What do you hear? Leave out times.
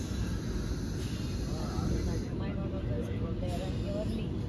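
Interior running noise of a moving Vande Bharat Express coach.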